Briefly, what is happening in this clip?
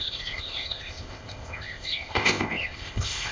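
A small bird chirps and twitters repeatedly throughout.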